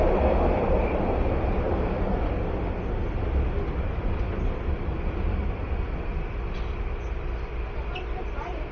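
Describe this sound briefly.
Vancouver SkyTrain car heard from inside: the steady rumble of the running train.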